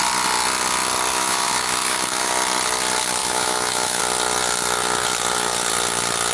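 DeWalt 12-volt Xtreme brushless impact driver hammering steadily under load as it backs a 4-inch lag screw out of a wood round.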